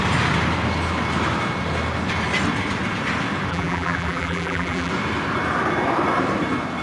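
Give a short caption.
Freight train of tank cars rolling past close by, a steady rumble and clatter of wheels on rail. After a cut, a diesel locomotive's air horn sounds a chord in the grade-crossing pattern.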